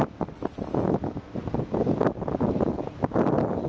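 Wind buffeting the camcorder's microphone in uneven gusts.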